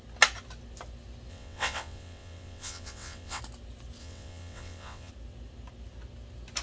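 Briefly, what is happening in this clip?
Scattered clicks and clacks of plastic parts and a small screwdriver as a projector's cooling fan and its plastic duct are unscrewed and handled.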